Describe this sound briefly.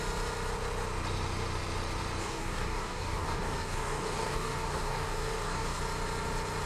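Yamaha FZ-07's 689 cc parallel-twin engine running during a ride.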